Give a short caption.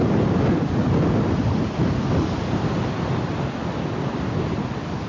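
Wind buffeting the microphone over the wash of waves breaking on a sandy shore.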